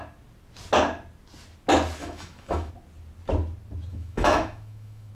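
Arms, hands and a foot striking a Wing Chun wooden dummy's wooden arms and leg: six sharp wooden knocks roughly a second apart, the first the loudest.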